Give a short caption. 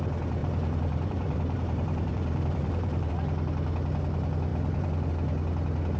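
Engine of a wooden river boat running steadily under way.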